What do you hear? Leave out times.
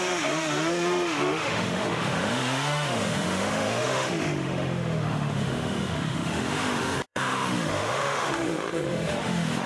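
Several off-road dirt bike engines revving as the bikes ride one after another through deep mud, their pitch rising and falling again and again with the throttle.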